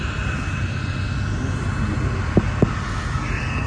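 A steady low rumble with two short, dull thumps in quick succession a little past halfway, the second the louder.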